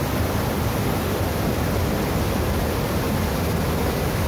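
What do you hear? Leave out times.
Mountain waterfall rushing over rocks.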